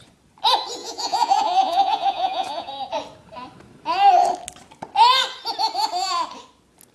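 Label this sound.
baby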